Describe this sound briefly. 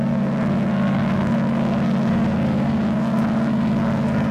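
Parasail tow boat's engine running, very loud and steady.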